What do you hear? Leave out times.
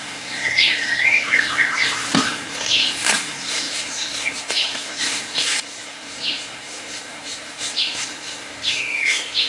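Wild birds chirping and calling, over short scraping and tapping sounds from hands working wet cement.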